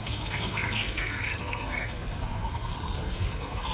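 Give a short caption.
Birds and insects calling.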